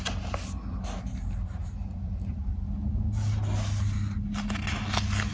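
A glossy magazine page being turned by hand, a soft paper rustle near the start, followed by light handling of the pages. A low steady hum sits underneath, growing stronger about a third of the way in.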